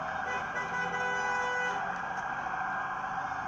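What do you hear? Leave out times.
Vehicle horns honking on a city street.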